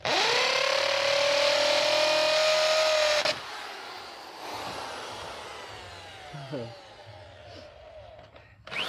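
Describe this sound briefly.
Corded electric drill with a 3/4-inch wood bit boring through the wall of a green bamboo stalk.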